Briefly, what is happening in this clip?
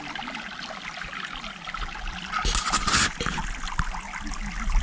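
Shallow mountain stream trickling over rocks at a lake's outlet.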